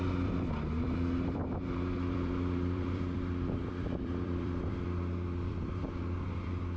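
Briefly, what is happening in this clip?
Ventrac 4500Z compact tractor's engine running steadily while working the KX480 snowblower.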